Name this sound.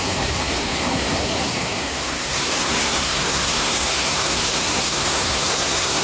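waterfall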